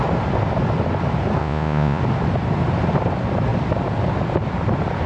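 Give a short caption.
Steady road noise of a pickup truck cruising at highway speed, heard from inside the cab: engine, tyres and wind blended into one even, unbroken noise.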